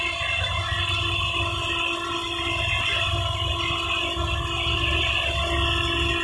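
Big-gun rain gun sprinkler throwing a jet of water: a steady hiss of spray, with a steady hum and low rumble underneath.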